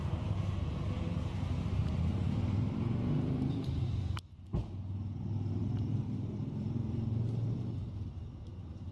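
Street traffic: cars and vans running past close by with a steady low engine hum, one of them speeding up. The sound drops out briefly with a click about halfway through.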